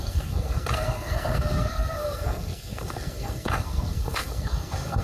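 A rooster crowing once, a single held call of about a second and a half starting about half a second in, over a low rumble. A few sharp clicks come later.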